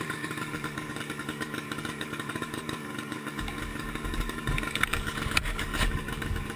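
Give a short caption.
Snowmobile engine idling steadily.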